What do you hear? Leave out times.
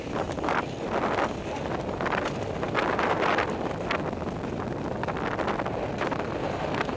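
Wind buffeting a helmet-mounted camera's microphone at speed, over the rattle and tyre noise of a mountain bike descending a dirt trail, with many short, irregular bursts of clatter.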